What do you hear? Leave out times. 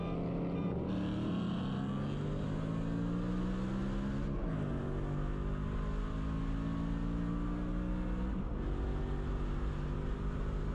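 BMW E92 M3's V8 with a straight-piped exhaust, heard from inside the cabin, accelerating through the gears.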